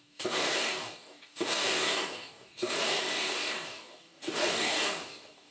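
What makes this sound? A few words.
pressure washer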